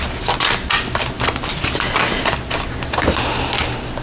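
Tarot cards being shuffled by hand: a quiet run of quick, irregular card snaps and clicks.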